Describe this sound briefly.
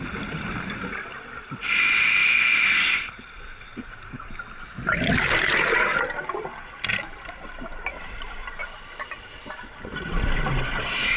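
Scuba divers' exhaled breath bubbling out of their regulators underwater.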